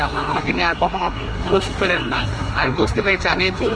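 A man talking in Bengali, with a steady low rumble of street traffic underneath.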